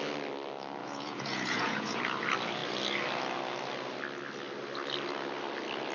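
Speedway motorcycles' single-cylinder engines racing around the track, their pitch rising and falling as the riders pass and pull away.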